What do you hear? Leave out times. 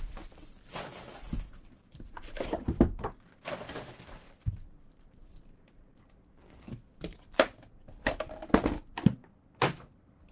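Clear plastic wrapper crinkling and tearing as it is pulled off a trading-card box, in irregular bursts, with scattered clicks and taps from handling the boxes.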